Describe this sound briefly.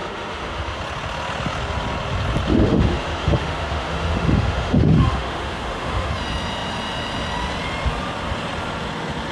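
John Deere 6130R tractor's diesel engine running steadily while its front loader raises the bucket.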